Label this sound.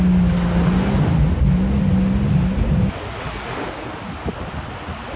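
motorboat engine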